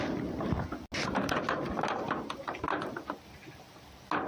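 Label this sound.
animal footsteps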